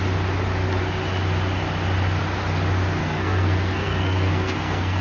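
Steady rumble of road traffic with a constant low hum under it.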